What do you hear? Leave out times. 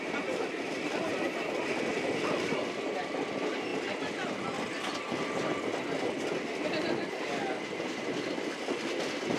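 Passenger railroad cars rolling along the track, heard close up from the train: the wheels click over the rail joints under a steady rolling rumble.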